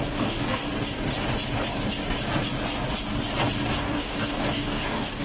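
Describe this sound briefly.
Fendt 310 Vario tractor's four-cylinder diesel running steadily under load, heard from inside the cab while it pulls a square baler along a hay windrow.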